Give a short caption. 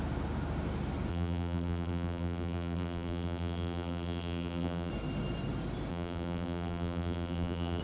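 Indian-built passenger coaches of a long night mail train rolling slowly into a station, their wheels rumbling steadily on the rails.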